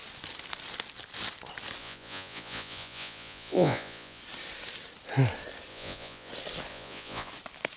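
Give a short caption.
Dry grass, stalks and twigs rustling and crackling as a hand reaches in, picks a mushroom and carries it through the undergrowth.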